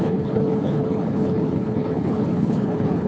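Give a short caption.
Cabin noise inside an Airbus A320 during the flare and touchdown: steady engine and airflow noise with a steady hum that sinks slightly.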